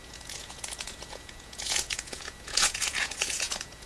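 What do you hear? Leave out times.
A foil trading-card booster pack being torn open and crinkled by hand: faint, short bursts of crinkling.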